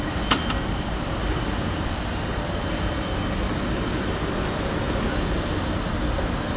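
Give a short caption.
Steady outdoor background noise on a building site: an even low rumble and hiss.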